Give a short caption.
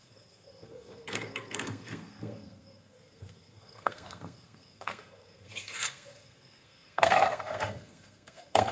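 Clattering, scraping and rustling as parts are handled on a workbench: an LED light panel laid into a round plastic ceiling-light housing and its driver board and wires moved about. The noise comes in several bursts.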